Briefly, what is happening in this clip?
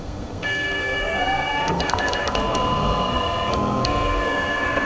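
Electric fishing shocker whining.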